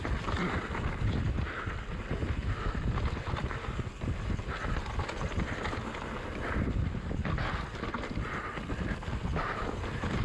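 Wind buffeting the microphone of a camera on a mountain bike descending a rough dirt singletrack, with the tyres rolling over the trail and the bike rattling and knocking over bumps.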